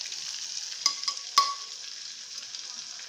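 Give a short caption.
Murrel fish frying in hot oil, a steady sizzle.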